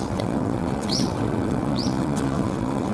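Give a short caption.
Small bird chirping.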